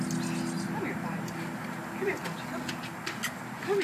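Hummingbird wings humming in a steady low drone that fades away about a second in. Faint voices and a few soft clicks follow near the end.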